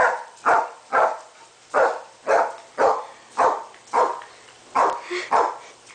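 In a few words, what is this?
dog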